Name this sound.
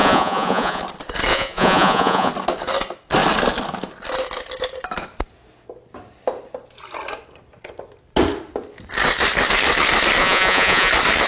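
cocktail shaker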